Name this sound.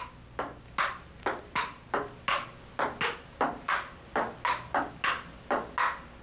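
ping-pong ball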